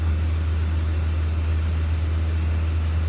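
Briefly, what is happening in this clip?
Steady drone of a light single-engine airplane's piston engine and propeller, heard from inside the cabin in cruise flight.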